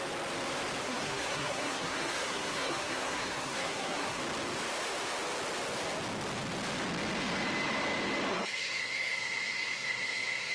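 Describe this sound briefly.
Jet engines of an F-14A Tomcat, Pratt & Whitney TF30 turbofans, running on a carrier catapult.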